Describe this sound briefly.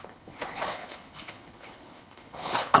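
Wooden boards being handled and fitted into a wooden mantel frame: scattered knocks, clicks and scrapes.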